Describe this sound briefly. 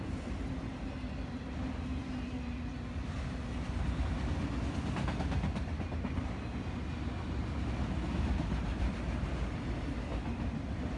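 Freight train of autorack and box cars rolling past on the rails, wheels clattering.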